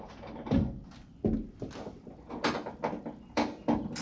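A series of knocks and clunks, about six in four seconds, from the metal frame of a sliding RV cargo tray being shifted and worked into line. The heaviest is a thud about a second in.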